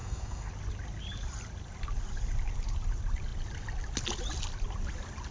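Shallow creek water running steadily with a heavy low rumble. About four seconds in comes one short, sharp splash: a small redbreast sunfish tossed back into the creek.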